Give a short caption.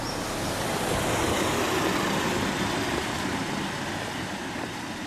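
A van driving past on the road alongside.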